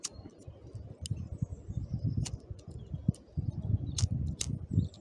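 Fishing reel clicking in scattered, sharp ticks while a hooked wels catfish is being played, over a low rumbling.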